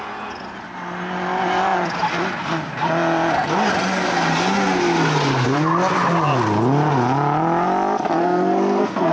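Rally car engine growing louder as the car approaches, its revs then dipping and flaring several times in quick succession before holding high and steady near the end.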